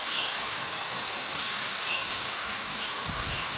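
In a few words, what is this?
bird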